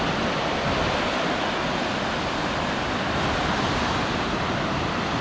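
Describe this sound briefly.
Small ocean waves breaking and washing up a flat sandy beach: a steady surf wash that swells louder a few times as waves break and the foam runs up the sand.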